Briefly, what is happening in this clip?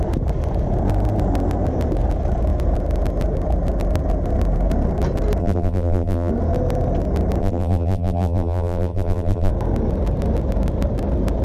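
Diesel engine of a JCB Loadall telehandler running steadily and close by while it handles logs.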